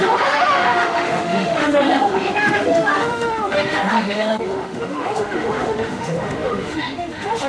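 Several people talking at once: steady overlapping chatter of a gathered group.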